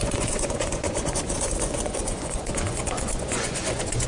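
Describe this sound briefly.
Fire crackling in a traditional charcoal pizza oven: a dense, irregular run of small pops and snaps.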